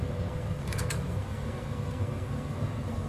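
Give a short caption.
Steady low rumble of kitchen machinery.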